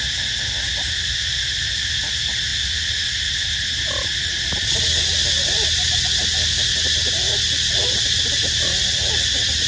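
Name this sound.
insects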